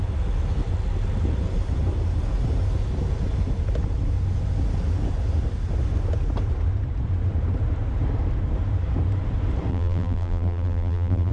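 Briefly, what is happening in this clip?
Wind buffeting the microphone of a handlebar-mounted camera on a road bike moving at race speed: a loud, steady low rumble.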